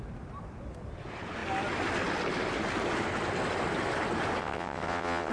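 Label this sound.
river ambience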